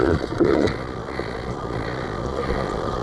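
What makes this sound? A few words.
airsoft rifle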